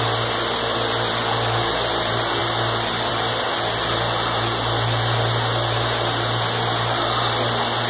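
Steady background noise: an even hiss with a low hum underneath, unchanging, with no distinct sounds on top.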